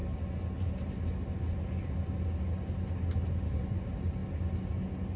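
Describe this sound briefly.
Steady cabin drone of an Embraer ERJ145 taxiing on the ground: a deep, even rumble with a few faint steady whining tones above it from its rear-mounted Rolls-Royce AE3007 turbofans running at a constant setting.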